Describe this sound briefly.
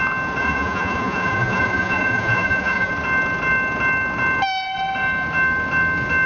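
Railway level crossing bell ringing steadily and rapidly as the crossing activates.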